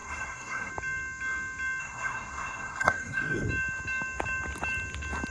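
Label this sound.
crossing bell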